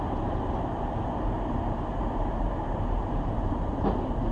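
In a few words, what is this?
car road noise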